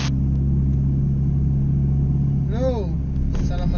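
Steady low drone of a car's engine and tyres heard from inside the cabin while driving, after a short burst of noise at the very start.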